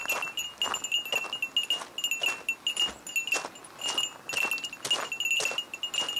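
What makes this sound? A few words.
bell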